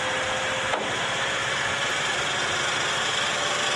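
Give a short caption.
An old dump truck's engine running as its hydraulic hoist raises the bed, with a faint whine that rises slowly.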